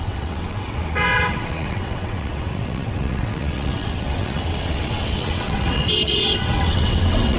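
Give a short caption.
Busy city road traffic: engines running steadily, with many short horn honks from the passing vehicles.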